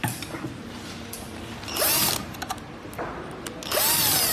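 Cordless drill/screwdriver running in two short bursts, about two seconds in and again near the end, the second longer, the motor's pitch rising then falling each time as it backs out screws from the key-cutting machine's casing. A light click comes shortly before the first burst.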